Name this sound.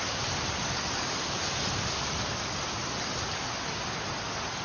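wind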